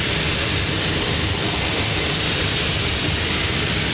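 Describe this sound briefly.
Steady rush of airflow around the cockpit of a Schleicher ASK 21 glider in flight, with no engine running; the rushing swells briefly a few times.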